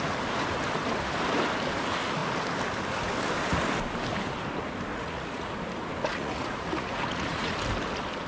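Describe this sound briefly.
Steady rush of sea waves and choppy water breaking and sloshing against rock ledges around the kayaks, with wind on the microphone and occasional small splashes.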